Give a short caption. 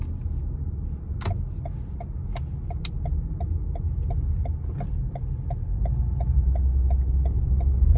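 Steady low rumble of a car's engine and tyres heard from inside the cabin while driving slowly.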